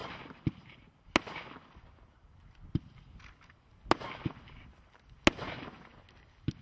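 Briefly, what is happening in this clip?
Fireworks International Oriental Samurai firework cake firing shot after shot.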